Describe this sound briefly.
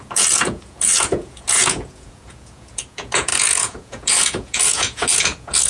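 Hand ratchet with a Torx bit clicking in repeated short bursts as it is swung back and forth, tightening factory windshield-hinge bolts down through a mirror bracket.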